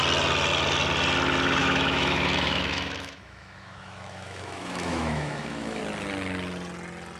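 Single-engine propeller light aircraft flying low past, engine and propeller note sliding down in pitch as it goes by. The sound cuts off abruptly about three seconds in, and a second aircraft then swells past with its note falling before fading away.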